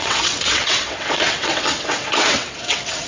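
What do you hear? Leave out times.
Plastic wrapping and packing tape crinkling, rustling and tearing in irregular bursts as a parcel is picked and cut open by hand.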